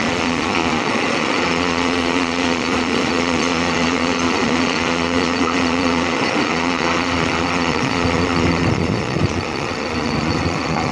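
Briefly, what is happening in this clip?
Tata Hitachi 200 hydraulic excavator's diesel engine running steadily under load.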